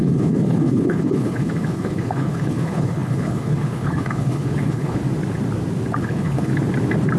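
Ambient film soundtrack: a low, steady rumbling drone with faint scattered ticks and short tones above it.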